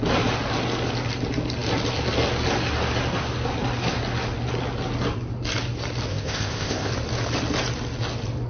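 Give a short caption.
Steady rustling and crinkling of candy wrappers and small plastic treat bags being handled and filled with candy, over a constant low hum.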